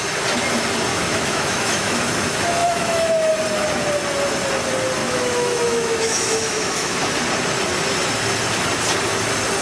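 Engine-room din of a marine triple-expansion steam engine running at sea: a loud, steady mass of reciprocating machinery noise. A clear tone slides slowly downward in pitch from about two and a half seconds in to about seven, and another starts near the end.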